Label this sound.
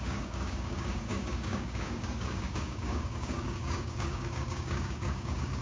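race car engine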